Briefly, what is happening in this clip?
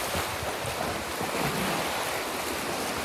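Choppy sea with small waves breaking and washing in.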